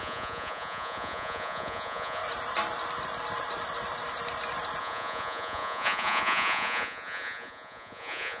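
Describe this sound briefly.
Metal-spinning lathe running steadily as an aluminium pot blank turns over a wooden former and a hand spinning tool is pressed against the metal, with a continuous machine hum and a steady tone.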